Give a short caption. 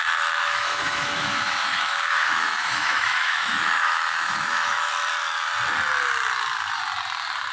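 Handheld electric clipper running steadily as it clips the hair of a cow's tail switch.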